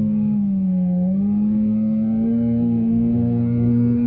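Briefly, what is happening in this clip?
Two-stroke mountain snowmobile engine running hard while the sled rides through deep snow.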